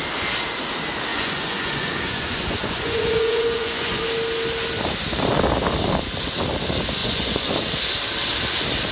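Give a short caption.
Jet engines of an SAS Airbus A330-300 running at taxi power as the airliner taxis slowly past close by: a loud, steady high whine over a low rumble.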